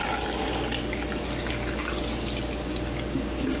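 Salt brine poured from a plastic jug into a glass jar of cucumbers: a faint, steady trickle of liquid, a little louder in the first second.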